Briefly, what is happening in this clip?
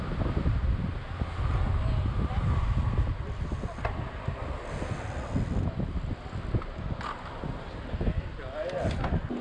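Wind buffeting the microphone of a camera on a moving bicycle in city traffic, with car and bus engines passing close by.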